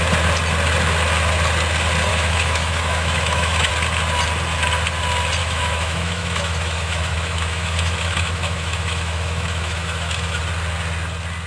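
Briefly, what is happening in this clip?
New Holland T6050 tractor's diesel engine running steadily under load while pulling a four-furrow Lemken plough and press.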